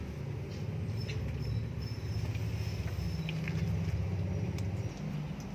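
Low, steady engine hum of a vehicle running, its pitch shifting a few times, with a few faint small ticks over it.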